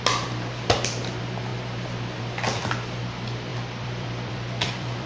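A handful of short, light clicks and knocks from things being handled on a kitchen table during salad making, scattered over a steady low hum.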